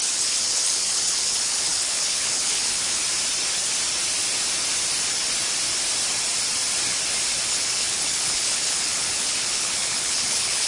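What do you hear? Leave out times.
Homemade siphon-feed sandblaster (a bottle hopper on a compressed-air blow gun) blasting sand in a loud, steady hiss.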